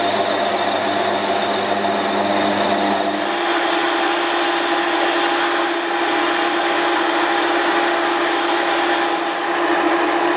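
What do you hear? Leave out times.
TV-4 benchtop metal lathe, its three-phase motor run from 220 V mains, running under load as a tool turns a titanium bar: a steady mechanical whine over cutting noise.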